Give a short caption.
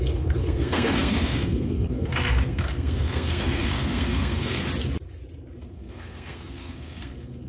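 Clear plastic bags packed with sachets of drinking water crinkling and sloshing as they are carried and set down.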